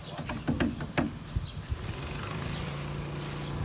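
Several sharp knocks on the wooden wall framing in the first second or so, then a steady engine hum that sets in about halfway through and keeps on.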